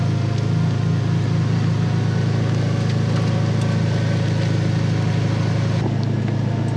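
Side-by-side utility vehicle's engine running steadily as it drives along the field rows, with a slight shift in its note about five and a half seconds in.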